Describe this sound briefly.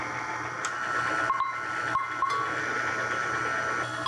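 KitchenAid stand mixer running steadily, its paddle creaming softened butter and sugar in a glass bowl, with a steady motor whine.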